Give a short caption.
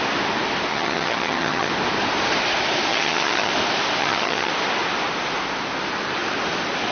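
Surf breaking and washing in the shallows: a steady rushing noise.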